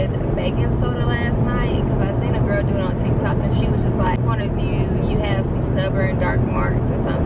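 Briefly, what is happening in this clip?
A woman talking inside a moving car, over a steady low drone of road and engine noise in the cabin.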